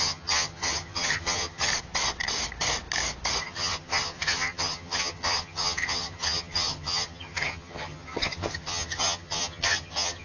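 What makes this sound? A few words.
spray can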